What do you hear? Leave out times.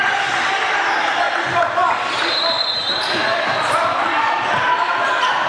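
Live court sound of an indoor basketball game: a basketball bouncing on the hardwood floor amid the voices of players and spectators, echoing in a large gym.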